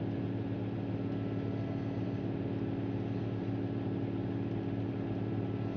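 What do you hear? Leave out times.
Caterpillar motor grader's diesel engine running steadily at a constant pitch as the machine travels, heard from inside the cab.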